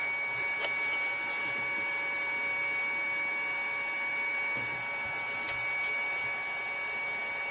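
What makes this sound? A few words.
brush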